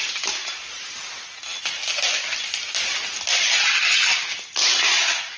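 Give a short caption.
Scratchy rustling and scraping with many sharp clicks as two Siberian cats wrestle, their claws and bodies scrabbling on a felt play mat and a wooden floor.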